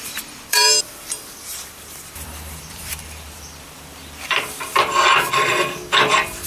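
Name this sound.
pincers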